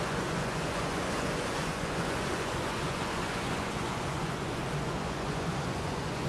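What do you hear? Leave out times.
Steady rushing wind-and-water noise aboard a moving river tour boat, with the boat's engine droning low and even underneath.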